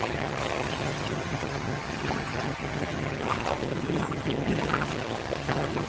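Wind buffeting the microphone over the sloshing of water as someone wades through shallow water, with a few louder splashes about three and a half to four and a half seconds in.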